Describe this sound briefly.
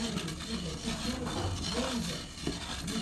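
Indistinct voices talking in the background, with a few light taps as aluminium foil trays are handled and greased.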